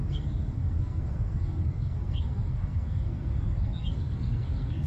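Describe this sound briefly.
Small birds chirping.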